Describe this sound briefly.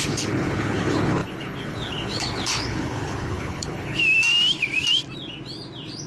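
White-rumped shama singing.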